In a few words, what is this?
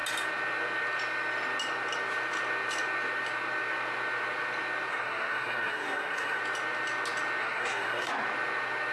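metal lathe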